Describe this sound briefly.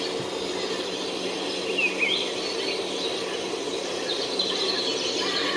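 Birds chirping and calling over a steady background hiss and hum.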